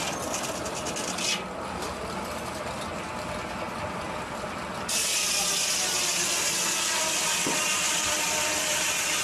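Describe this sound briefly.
Circular sawmill blade running.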